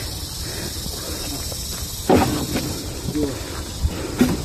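Steady high-pitched insect chorus, with a sharp knock about two seconds in and a smaller one near the end.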